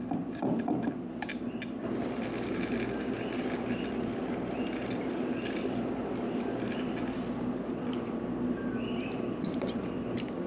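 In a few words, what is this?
utensils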